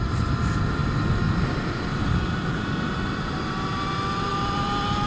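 Brammo Empulse R electric motorcycle accelerating hard in first gear: a thin electric motor whine rising slowly in pitch over heavy wind rush on the helmet camera.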